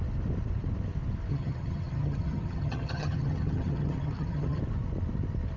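Low, steady rumble of street traffic, with three quick, bright clinks of bowls being handled about two and a half seconds in.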